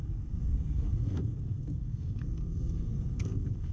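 Wind rumbling on the microphone, with a couple of light knocks, about one and a half seconds in and again near the end, as gear is handled in the kayak.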